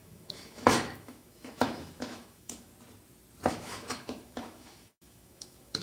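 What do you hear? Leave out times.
Cleaver blade knocking on a plastic cutting board as it slices through raw chicken liver.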